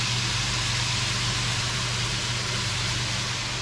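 Diced butternut squash frying in a pan with a steady sizzle, over a steady low hum.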